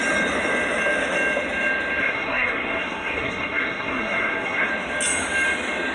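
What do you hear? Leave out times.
BNSF intermodal freight train passing close by: a steady, loud rumble and clatter of the wheels over the rails as the flatcars loaded with trailers and containers roll past.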